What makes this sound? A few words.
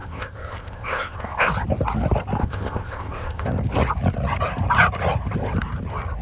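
dog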